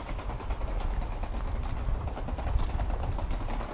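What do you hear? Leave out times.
Tram running along the track: a continuous rumble of wheels on rails with fine clicking, swelling louder a few times as it goes.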